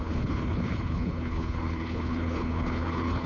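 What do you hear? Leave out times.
Ventrac 4500Z compact tractor's engine running steadily while it drives a KX480 snowblower that is throwing snow. It is a continuous drone whose pitch shifts slightly now and then.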